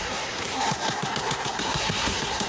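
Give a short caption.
A burst of airsoft gunfire.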